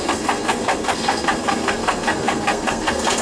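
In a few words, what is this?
train engine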